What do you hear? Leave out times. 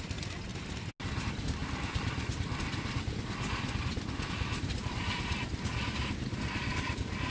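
Houston, Stanwood & Gamble steam engine running with a steady low rumble and hiss of escaping steam.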